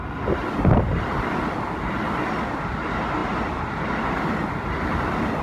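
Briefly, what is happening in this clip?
A red Keikyu electric train passing close by at speed: steel wheels on rails and the rush of the cars.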